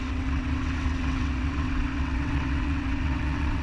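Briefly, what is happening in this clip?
Ducati Hypermotard 821 SP's L-twin engine on a Termignoni full race exhaust, pulling hard on track.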